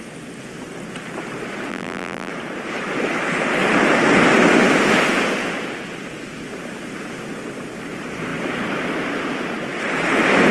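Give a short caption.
Ocean surf.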